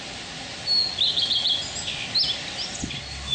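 Small birds chirping outdoors: a few short, high calls and a quick run of notes in the middle, over a steady background hiss.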